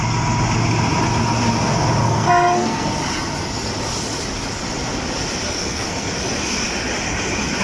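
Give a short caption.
Freight train passing close by.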